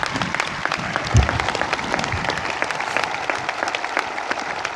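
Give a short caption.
Outdoor crowd applauding.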